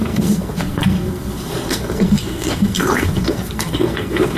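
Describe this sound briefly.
A person chewing a bite of tomahawk steak close to the microphone: irregular mouth sounds with many small clicks.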